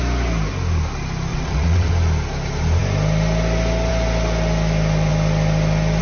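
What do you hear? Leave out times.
1993 Mazda Miata's 1.6-litre four-cylinder engine idling.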